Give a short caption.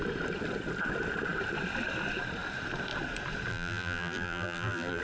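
Underwater sound picked up through a diver's camera housing: scuba regulator breathing.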